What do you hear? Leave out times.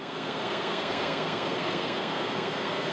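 Woodshop machinery running.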